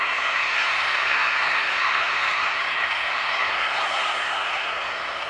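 Boeing 737-800's CFM56-7B turbofan engines at taxi power as the jet rolls slowly past close by: a steady jet rush, loudest about a second in and easing off toward the end.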